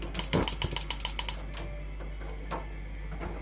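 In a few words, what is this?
gas stove igniter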